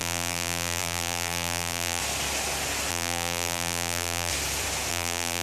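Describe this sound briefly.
A steady, even hiss of falling water.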